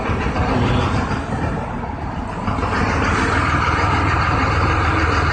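Street traffic noise: a vehicle engine running steadily with a low hum, growing louder about three seconds in.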